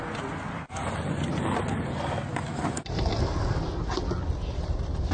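Kick scooter wheels rolling over a concrete skatepark, with a low rumble and one sharp clack from the scooter near the end.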